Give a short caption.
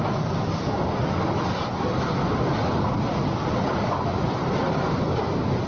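Loaded coal cars of a freight train rolling past.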